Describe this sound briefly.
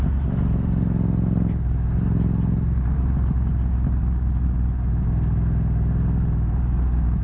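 Yamaha MT-07 parallel-twin engine running at steady revs on the move.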